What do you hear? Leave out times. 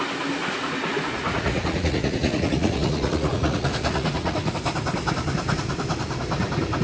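Heritage train passenger carriages rolling past close by, their wheels clattering steadily on the rails.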